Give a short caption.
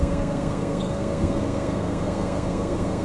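Steady hum of an idling car engine, with a few faint short high chirps.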